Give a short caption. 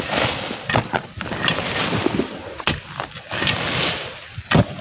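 A narrow metal digging blade chopping repeatedly into packed earth.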